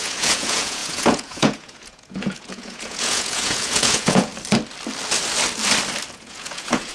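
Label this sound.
plastic bag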